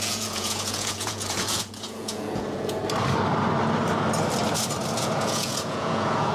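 Aluminium foil crinkling and a baking dish clattering as a foil-covered dish is lifted off a worktop and put into an oven, with a run of clicks and knocks. About two and a half seconds in, a louder, steadier noise comes in with more clatter.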